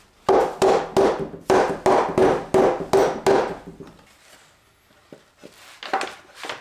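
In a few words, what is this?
mallet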